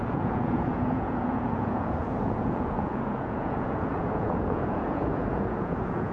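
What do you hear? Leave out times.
Fire apparatus sirens on an emergency response.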